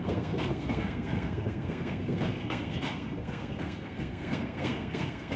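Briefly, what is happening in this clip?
Container flat wagons of an intermodal freight train rolling past: a steady rumble of steel wheels on the rails, with a dense run of wheel clicks all the way through.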